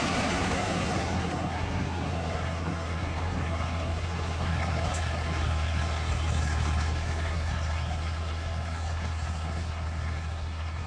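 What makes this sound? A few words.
tractor engine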